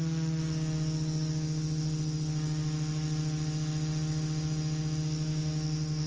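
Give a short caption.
Alien 680 multirotor drone's electric motors and propellers droning steadily, heard up close from its own camera.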